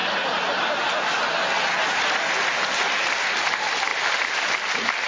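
Audience applauding steadily after a punchline.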